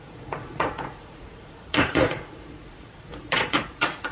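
Glass perfume bottles knocking and clinking as they are picked up and set down on a metal tray: a few light clicks, a louder double knock about two seconds in, and another cluster of knocks near the end.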